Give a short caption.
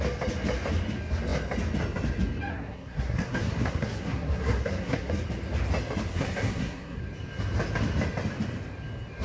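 Freight train of container wagons passing close by.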